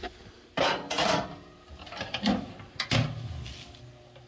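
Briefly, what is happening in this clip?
A run of clicks and knocks.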